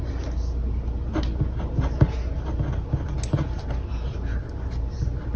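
Pen writing on paper: faint scratching strokes with a few small ticks as the pen tip meets the page.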